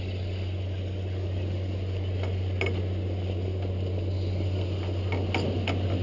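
Skis sliding on packed snow down a chairlift unloading ramp, with a few sharp clicks of skis and poles, over a steady low hum.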